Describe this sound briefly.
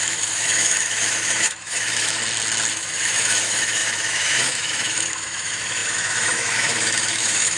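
Wood lathe running with a steady motor hum while a hand-held turning tool cuts into the spinning wooden blank. The cutting is a rough scraping hiss that swells and drops off again and again as the tool is pressed in and eased back.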